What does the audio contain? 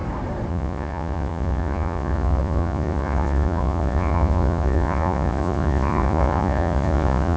Soundscapes > Urban
1st of September 2025 evening sounds. Recorded by SONY ICD-UX512 Stereo dictaphone.
evening, suburbs, suburban, ambience, night